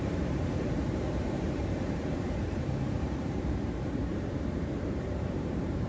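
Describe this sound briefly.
Ocean surf breaking on a sandy beach ahead of a typhoon: a steady, unbroken rush of waves, heaviest in the low range, with no single breaker standing out.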